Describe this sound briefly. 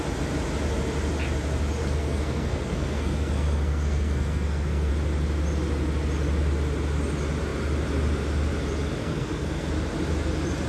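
Passenger coaches of a diesel-hauled express train rolling slowly past the platform.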